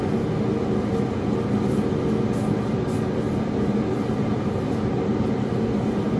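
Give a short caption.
A steady mechanical hum with a low droning tone, unchanging in level.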